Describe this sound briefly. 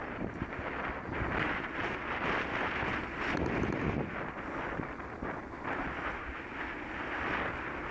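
Wind buffeting the microphone of a camera on a moving bicycle, mixed with the rumble and rattle of the bike's tyres on a rough, patchy tarmac path, with an occasional sharp knock.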